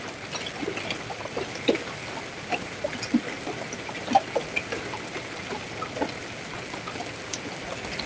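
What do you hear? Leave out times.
Light rain: scattered raindrops ticking irregularly on nearby surfaces over a faint steady hiss.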